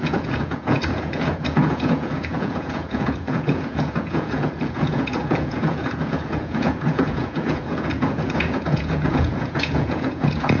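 Beko WTK104121W front-loading washing machine in its wash, the drum turning with wet laundry and water tumbling inside. It makes a steady mechanical churn with irregular clicks and knocks, the sharpest about one and a half seconds in.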